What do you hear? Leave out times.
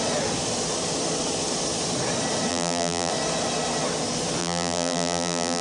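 Omni 2030 ATC CNC router running.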